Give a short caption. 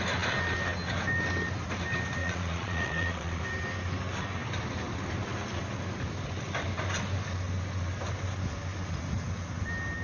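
Heavy construction machinery running with a steady low diesel hum, the Komatsu PC200 excavator at work.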